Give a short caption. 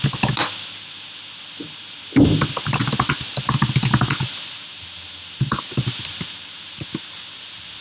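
Typing on a computer keyboard in bursts.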